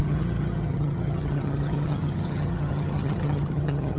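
Small off-road buggy's engine running with a steady low drone, heard from the driver's seat. About three and a half seconds in, the even drone gives way to a rougher, pulsing engine note.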